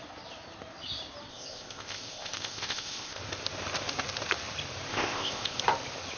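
Prawns frying in sesame oil: a steady sizzle with sharp pops and crackles scattered through it. The sound drops off abruptly near the end.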